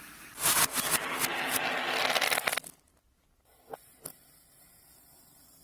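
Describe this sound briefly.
Kinetic sand being pressed, cut and pulled apart.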